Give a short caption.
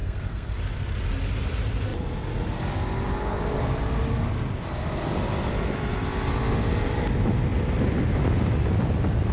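Motorcycle engine running under way, with heavy wind noise on a helmet-mounted microphone; the engine pitch climbs a few times as the bike accelerates through the gears.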